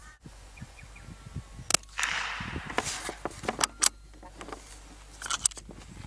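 Sharp cracks from a Lithgow LA101 bolt-action .22LR rifle being fired at a target, a few seconds apart, with rustling and small clicks in between.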